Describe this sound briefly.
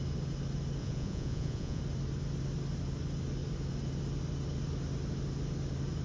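Helicopter in flight, its engine and rotor giving a loud, steady drone with a strong low hum.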